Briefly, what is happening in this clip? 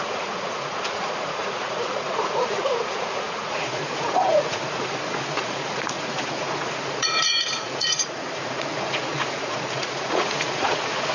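Shallow rocky stream and small waterfall running steadily.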